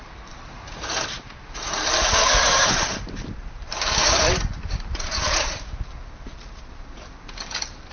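Electric motor of a Beta electric mini motocross bike whirring in four short bursts as the throttle is worked, the second burst the longest and loudest at a little over a second.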